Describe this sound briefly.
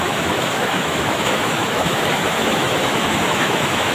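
Rocky mountain river rushing steadily over stones in shallow rapids and small cascades.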